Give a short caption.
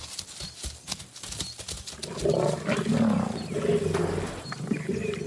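Lions growling over a young giraffe kill.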